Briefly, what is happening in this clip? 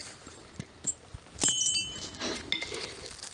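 Steel chain frozen in liquid nitrogen clinking as it is set on an anvil.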